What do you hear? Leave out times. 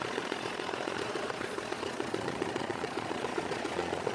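Vintage de Havilland biplane piston engines idling while the aircraft taxi, a steady, fast, even chugging of engine and propeller.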